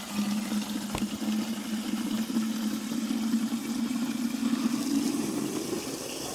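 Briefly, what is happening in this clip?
Water running from a metal shower hose into a plastic bottle, with a tone that rises in pitch as the bottle fills.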